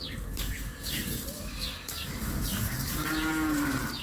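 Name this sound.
cow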